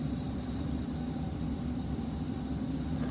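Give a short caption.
Steady low rumble of background noise with a faint high whine, broken by a few faint clicks.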